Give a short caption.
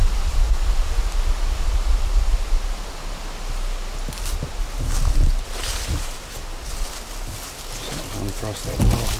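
Wind gusting over the microphone and rustling the forest leaves, in surges.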